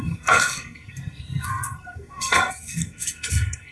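Two sharp knocks of a utensil against a metal cooking pot, about two seconds apart, each with a short ring.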